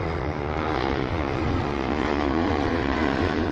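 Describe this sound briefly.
Distant roar of a four-engine jet airliner flying high overhead at cruise altitude.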